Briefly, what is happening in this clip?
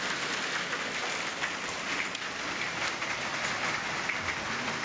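Hail and heavy rain pelting a terrace floor and a glass door: a dense, steady patter of countless small impacts.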